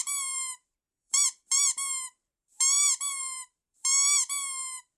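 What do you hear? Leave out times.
Rubber squeaky dog toy squeezed over and over: short rising-and-falling squeaks, often in quick pairs.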